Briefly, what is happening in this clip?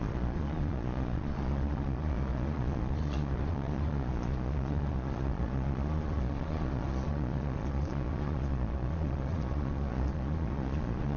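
Cabin noise inside the Shanghai Maglev, a Transrapid magnetic-levitation train, running at speed: a loud, steady low rumble and rush, with a faint whine that slowly falls in pitch.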